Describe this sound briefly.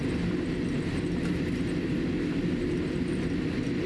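Steady low rumble inside the cabin of a Boeing 787-8 airliner taxiing on the ground, with a few faint clicks.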